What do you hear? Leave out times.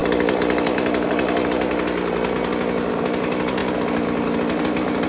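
Chainsaw running at a steady pitch as it cuts at the top of a tree trunk.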